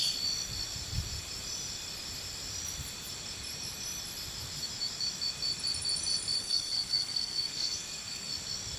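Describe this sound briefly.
Insects trilling steadily.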